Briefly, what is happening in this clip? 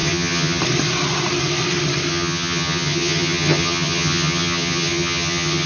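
Chicken pieces sizzling steadily as they fry in a nonstick pot over raised heat.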